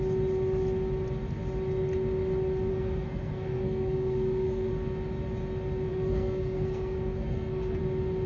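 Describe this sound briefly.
Cabin noise of an Airbus A321neo taxiing after landing: a steady low rumble of the idling engines.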